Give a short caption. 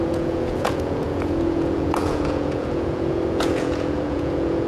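Steady drone of large drum fans running in an indoor baseball facility, a constant hum with a low tone in it. About five sharp knocks come through it, the sounds of baseballs being hit and caught during fielding drills.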